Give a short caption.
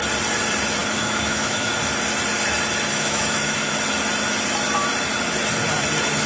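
A steady mechanical hum, like a motor running nearby.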